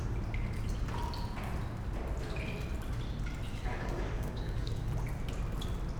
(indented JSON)
{
  "title": "Punto Franco Nord, house, Trieste, Italy - raindrops in the box 54",
  "date": "2013-09-11 15:51:00",
  "description": "raindrops poema with spoken words as first flow ... on one of the floors of abandoned house number 25 in old harbor of Trieste, silent winds",
  "latitude": "45.67",
  "longitude": "13.76",
  "altitude": "3",
  "timezone": "Europe/Rome"
}